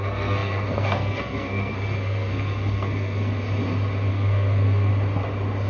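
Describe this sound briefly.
Steady low machine hum that pulses slightly.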